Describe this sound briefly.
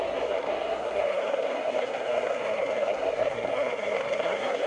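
Radio-controlled scale Volvo wheel loader driving, giving a steady engine-like drone.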